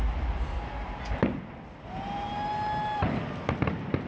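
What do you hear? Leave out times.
Aerial fireworks shells bursting overhead.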